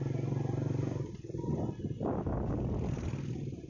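Small motorcycle engine running steadily. About a second in, a rougher rush of engine and road noise takes over for a couple of seconds before the steady hum returns.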